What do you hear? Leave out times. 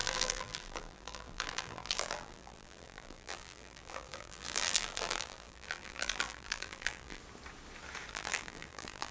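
Parchment paper rustling and crinkling in irregular bursts as it is lifted and rolled around a frosted sponge cake sheet.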